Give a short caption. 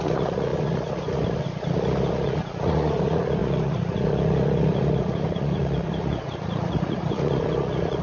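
Motor engine running steadily, its note swelling and easing now and then.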